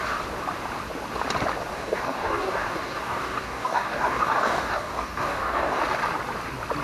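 Water sloshing and splashing as people wade through a shallow canal dragging a fishing net, with many small, irregular splashes over a steady wash of water noise.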